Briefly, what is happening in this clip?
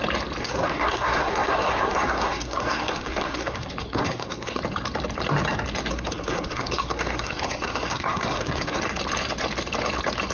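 Thick kulet of onion, chili powder and oil bubbling steadily in a pot over low heat, stirred with a wooden spoon.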